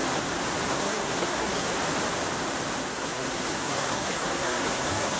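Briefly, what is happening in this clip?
Steady rush of falling water from waterfalls.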